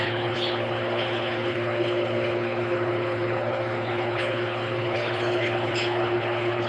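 Steady mechanical hum made of several fixed tones, with a few faint clicks of metal compressor parts being handled.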